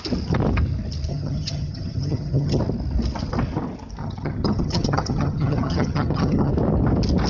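Wind buffeting the microphone of a bicycle rider's phone, a heavy low rumble, with irregular clicks and clatter from the tyres rolling over a wooden bridge deck.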